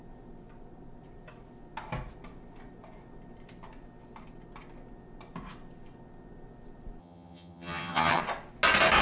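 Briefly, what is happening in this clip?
Kitchen clatter from a plastic vegetable dicer being knocked against the slow cooker to empty out diced sweet peppers, with sharp knocks and clinks of utensils and dishes.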